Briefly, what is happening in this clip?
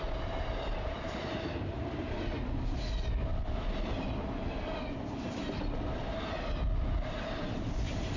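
Double-stack container well cars of a freight train passing at speed: a loud, steady rumble of steel wheels on rail, with repeated clickety-clack as the wheelsets cross rail joints and a thin steady ringing tone above it.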